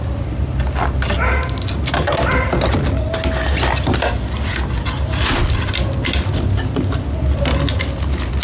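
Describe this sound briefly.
Clear plastic box sleeve and bubble wrap crinkling and clicking under handling as a figure box is slid into the sleeve: irregular light crackles and ticks, with a few sharper snaps, over a low steady hum.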